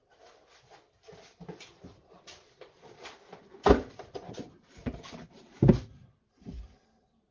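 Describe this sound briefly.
Handling noises as a person moves about a workshop and fetches and handles a piece of cardboard: scattered rustling with several sharp knocks and thumps.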